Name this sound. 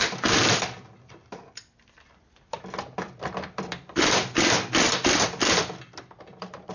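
ratchet wrench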